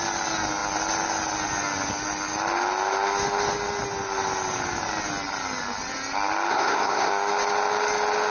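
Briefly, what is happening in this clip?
Small high-speed rotary tool cutting away plastic from a car air-vent housing. Its motor pitch sags and recovers again and again as the bit bites into the plastic.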